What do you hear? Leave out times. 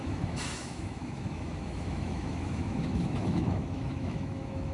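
Hidromek 500LC crawler excavator working: its diesel engine and hydraulics run under load with a steady drone while it loads rock and dirt into a dump truck. A few short hisses cut through the drone at intervals.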